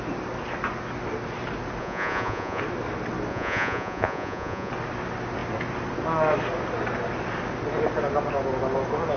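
A person taking a few deep breaths in and out, as if being listened to through a stethoscope, over a steady low hum. Soft murmured voice sounds come in the second half.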